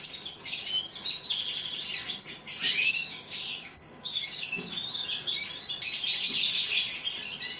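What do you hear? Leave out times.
Small songbirds chirping and twittering, with many short calls overlapping almost without a pause.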